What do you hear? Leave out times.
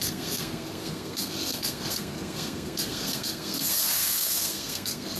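Samsung SMT pick-and-place machine running, with a steady hum and rapid irregular clicking as it works. Three loud hissing bursts come through.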